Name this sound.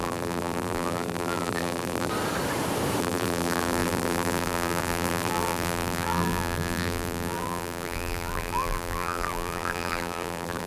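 ocean surf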